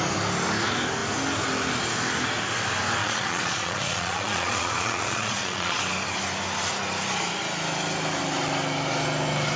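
Unlimited super stock pulling tractor with a Minneapolis-Moline G-1000 body, its engine running flat out under load as it drags the sled. A high turbo whine rises over the first couple of seconds, holds, then slowly falls as the run ends and the engine eases off near the end.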